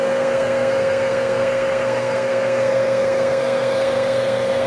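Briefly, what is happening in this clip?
Vacuum cleaner motor running with a steady whine through the hose wand.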